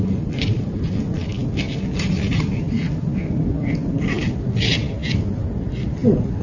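Steak knife sawing through a cooked steak, faint scraping strokes of the blade against the ceramic plate, with a short squeak about five and a half seconds in as the piece comes free.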